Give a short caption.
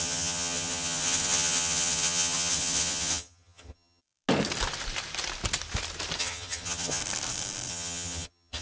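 Crackling, hissing sound like an electric welding arc, in three bursts.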